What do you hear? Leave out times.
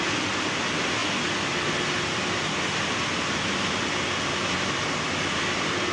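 Loud, steady din of a ship's engine-room machinery running, a dense roar with a low hum that stays level throughout.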